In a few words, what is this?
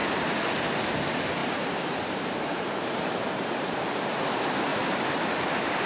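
ocean waves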